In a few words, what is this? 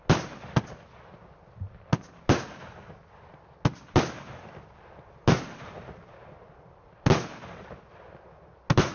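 firework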